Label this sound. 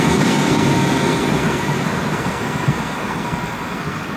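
tram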